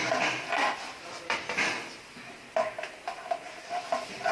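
Wooden picture frame being handled against a wall as it is straightened on its hanging point: a few sharp taps and knocks, the loudest a little under a second in, with lighter ticks later over a faint steady hum.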